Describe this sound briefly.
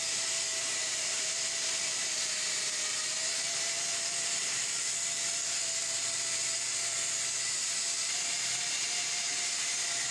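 Fiberglass chopper gun spraying chopped glass and resin into a boat hull mold: a steady, loud hiss with a steady whine running under it.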